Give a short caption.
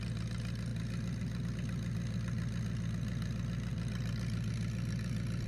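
Big-block Chevy V8 in a lawn mower running steadily.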